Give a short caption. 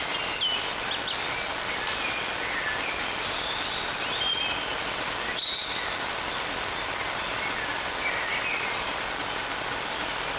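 Songbirds singing in woodland: scattered chirps, short whistles and a repeated high trill.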